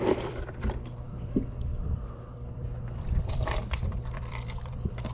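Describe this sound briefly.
Speckled trout sloshing and shifting in the water of an ice chest as hands dig through them and pull fish out, in several short splashy bursts.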